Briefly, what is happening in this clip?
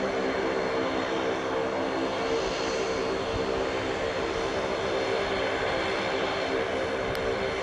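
Bombardier Dash 8 Q400's twin turboprops running at take-off power as it begins its roll, a steady, loud propeller drone.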